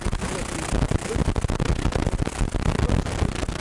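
Loud wind buffeting on a handheld interview microphone: dense rumbling, crackling noise that all but drowns a man's voice speaking beneath it. It cuts off abruptly right at the end.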